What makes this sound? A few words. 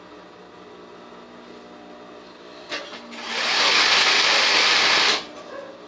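sewing machine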